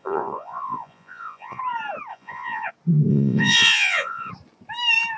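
Young kittens mewing over and over, a run of short high-pitched mews that each fall in pitch. About three seconds in, a low rough sound comes just before the loudest, longest mew.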